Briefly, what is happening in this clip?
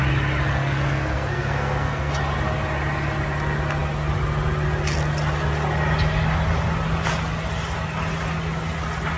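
Steady motor-vehicle engine hum and traffic noise.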